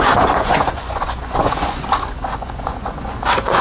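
Cardboard toy box being handled and its tabbed flaps pulled open: scattered small clicks and rustles of card, with a louder scrape of cardboard near the end.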